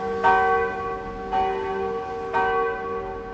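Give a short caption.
Church bells pealing: several bells ring together.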